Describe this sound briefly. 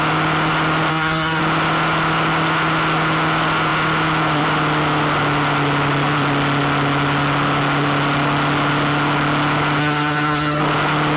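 Vehicle engine cruising at steady revs, heard from on board as a constant drone with wind and road noise.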